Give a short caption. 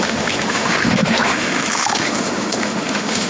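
Small wind-driven waves lapping at the river's edge: a low, even wash of water with a few faint ticks and splashes.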